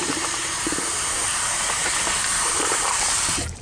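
A loud, steady hiss, strongest in the highest frequencies, that cuts off abruptly near the end.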